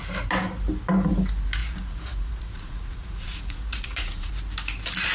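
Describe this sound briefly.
Plastic chocolate-pack wrapper crinkling as it is handled and cut open with scissors, in several short spells with sharp snips and clicks between them.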